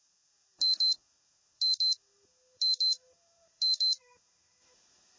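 Alarm beeping in quick double beeps, one pair about every second, five pairs in all, then stopping about four seconds in.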